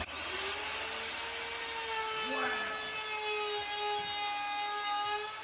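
Handheld electric router switched on at maximum speed: it spins up with a rising whine in its first half second, then runs at a steady high whine as the bit cuts into the wood, dipping a little in pitch now and then under load.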